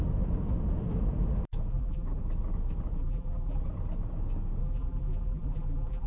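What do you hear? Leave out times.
Peterbilt 389 glider semi truck driving down the road: a steady low engine and road rumble.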